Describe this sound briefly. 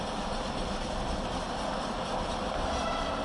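Road and running noise of a moving vehicle heard from inside the cabin as it drives over rough, patched bridge pavement.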